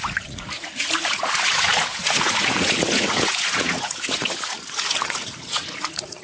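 Splashing and sloshing of shallow running water as feet and a hand net move through it. It is loudest about one and a half to three and a half seconds in, then eases to lighter splashes.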